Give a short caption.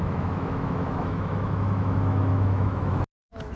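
Steady hum of road traffic on the bridge overhead.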